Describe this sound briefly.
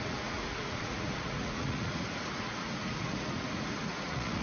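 Very heavy rain pouring down onto paving and roofs, a dense steady hiss, with gusts of wind swelling in now and then.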